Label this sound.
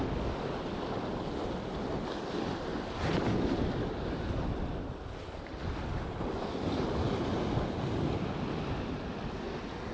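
ocean waves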